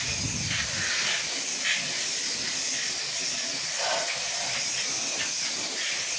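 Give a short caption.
Pressure washer wand spraying a steady hiss of water against sliding glass patio doors and brick, rinsing the house-wash chemical down.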